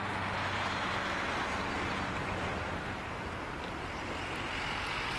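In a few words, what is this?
jet engine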